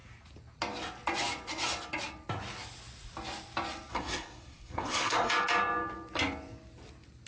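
Metal griddle spatulas scraping and rubbing across the flat-top griddle's cooking surface in a series of strokes with a metallic ring, starting about half a second in and loudest a little past the middle. The blades are being worked clean of caked-on sugary sauce residue.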